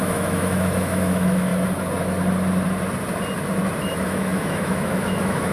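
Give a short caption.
Kubota DC-70 rice combine harvester running steadily under load while harvesting rice, a constant engine drone.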